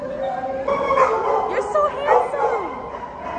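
Shelter dogs in kennels barking, yipping and whining, with bending, wavering cries that are busiest from about half a second in.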